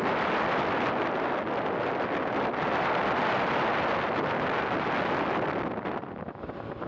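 Loud wind rushing and buffeting over the microphone on a speedboat running at speed, the boat's engine and spray blended into the roar. The rush eases and turns choppier about five and a half seconds in.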